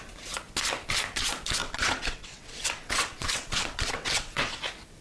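A deck of tarot cards being shuffled by hand: a quick run of soft clicks and rustles that stops about four and a half seconds in.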